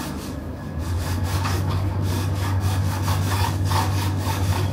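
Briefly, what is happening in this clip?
Microfiber cloth rubbing back and forth over the bed of a Zipp 808 carbon rim in quick, irregular strokes, wiping off tubular gluing-tape residue.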